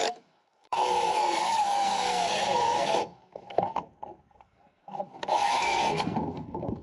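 Cordless drill driving screws into wooden form bracing, in two long runs with a short pause between, its pitch wavering as the screw bites.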